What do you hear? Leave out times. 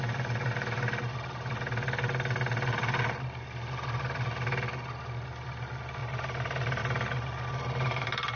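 Electric scroll saw starting up and running, its reciprocating blade cutting a block of wood fed by hand: a steady low hum with a rasping saw noise over it that swells and fades as the cut goes on.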